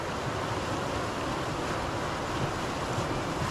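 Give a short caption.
River rapids: white water rushing steadily over rocks.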